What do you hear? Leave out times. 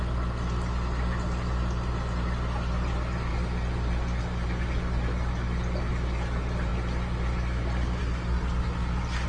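Water trickling steadily over the low, even hum of a running water pump.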